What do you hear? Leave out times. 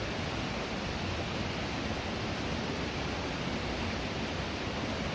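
Steady roar of rushing water from the Misol-Ha waterfall, an even, unbroken rush.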